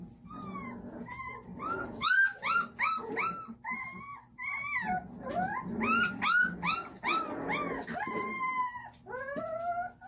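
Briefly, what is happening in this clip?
A litter of young puppies whining and yelping: a rapid string of short, high cries that rise and fall, coming in several bouts with brief lulls between them.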